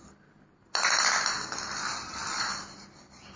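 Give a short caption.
Green ridged plastic ball being batted by a cat and rolling across a polished stone floor: short scrapes first.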